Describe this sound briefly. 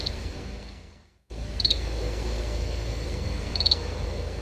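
Oriental greenfinch calls.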